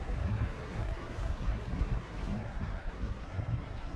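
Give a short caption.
Wind buffeting the microphone and sea water churning along the hull of a ferry under way, over the steady low rumble of the ship.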